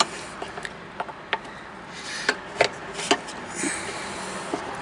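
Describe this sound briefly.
Irregular sharp clicks and creaks of a plastic brake booster vacuum hose connector being levered and wiggled loose with a flat-blade screwdriver, over steady background noise.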